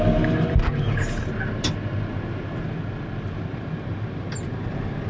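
Tractor diesel engine pulling a mounted plough, heard inside the cab as a steady low hum. A high whine stops about a second in, with a single knock at the same moment.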